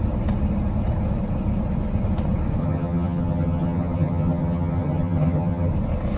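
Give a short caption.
Steady low background rumble.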